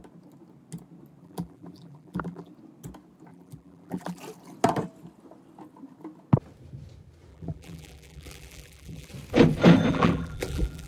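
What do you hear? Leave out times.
Plastic containers and raw meat knocking and clattering in a stainless steel sink.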